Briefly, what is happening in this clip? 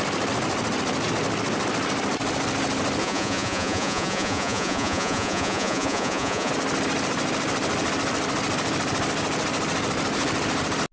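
Steady helicopter engine and rotor noise heard from aboard the aircraft, a dense roar with a constant hum underneath.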